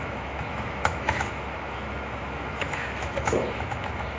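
Typing on a computer keyboard: slow, irregular keystrokes, single clicks and short runs with pauses between them.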